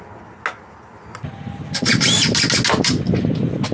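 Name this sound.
power drill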